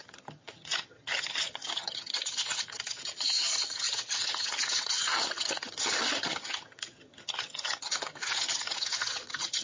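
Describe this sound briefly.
Foil wrappers of trading card packs crinkling as they are handled and opened, a continuous run of irregular rustles and crackles.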